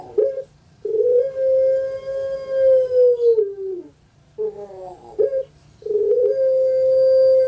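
Puter pelung (Streptopelia risoria), a long-voiced dove, calls twice. Each call is a short rolling opening followed by one long held coo that drops in pitch at its end.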